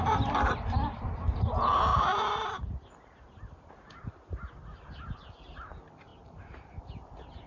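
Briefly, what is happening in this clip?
A flock of large birds calling as they fly overhead, a dense chorus of loud calls over a low steady hum.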